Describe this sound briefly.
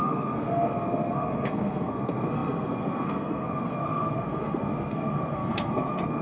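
Tokaido Shinkansen train running, heard from inside the passenger car: a steady rumble with a steady high whine. Scattered light clicks come from the track.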